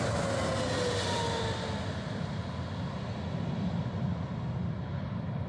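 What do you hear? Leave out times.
Boeing 777-300ER's twin GE90 turbofan engines on landing.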